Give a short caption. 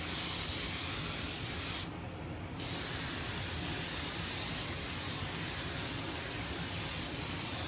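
Compressed-air paint spray gun spraying clear coat, a steady hiss of air and atomised paint.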